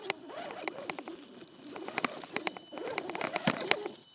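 Axial SCX10 Dingo RC truck's electric motor and gear drivetrain whining, the pitch rising and falling with the throttle, with many sharp clicks and crunches as the tyres climb over dirt, gravel and weeds.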